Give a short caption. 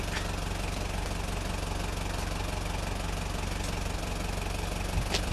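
An engine idling steadily with an even low hum.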